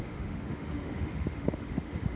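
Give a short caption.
Diesel engine and running gear of a Southern Region 'Thumper' diesel-electric multiple unit under way, a steady low engine hum over the rumble of wheels on the track, heard from a carriage window and growing slowly louder.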